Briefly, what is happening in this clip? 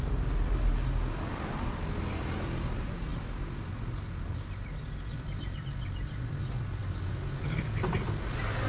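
Road traffic passing, a steady rumble with vehicles swelling up and fading away several times.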